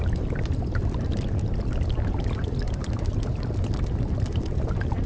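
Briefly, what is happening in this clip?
Steady running-water sound with a fine crackle through it, used as the masking track of a subliminal, over which the positive affirmations are meant to be hidden.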